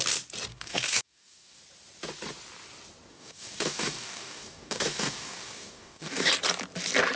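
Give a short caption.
Hands squeezing, pressing and poking slime: runs of sticky crackles and pops, changing abruptly where one clip cuts to the next.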